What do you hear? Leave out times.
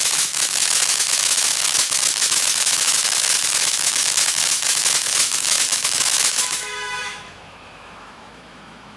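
Ground fountain fireworks spraying sparks.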